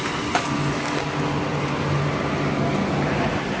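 A faint, steady low hum, with a light click about half a second in.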